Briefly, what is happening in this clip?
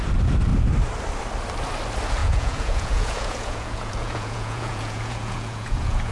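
Sea waves washing and splashing over shoreline rocks.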